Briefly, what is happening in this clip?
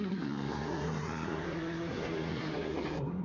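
A car engine revving up and down as a car drives off, its pitch rising and falling.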